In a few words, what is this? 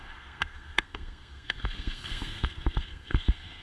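camera mount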